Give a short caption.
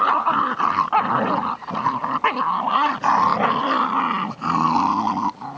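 A Welsh Terrier and a Staffordshire terrier growling almost without a break as they wrestle.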